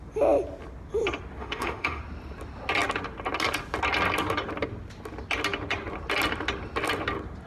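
Wooden beads of a child's bead-maze toy being slid along its wire loops and knocking together: a run of quick clacks and clicks, busiest in the second half.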